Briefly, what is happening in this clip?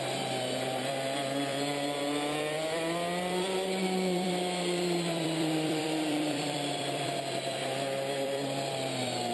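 A minimoto's small two-stroke engine, heard from on board the bike. Its pitch rises and falls over and over as the throttle is opened and closed through the corners.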